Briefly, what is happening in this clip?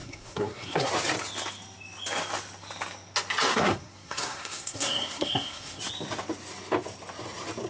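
Wooden knocks and scraping as a painted wooden side table is turned over and worked on by hand, with small birds chirping in between.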